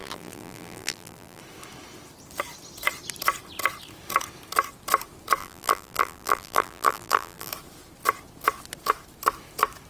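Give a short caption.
Chef's knife chopping herbs on a wooden cutting board.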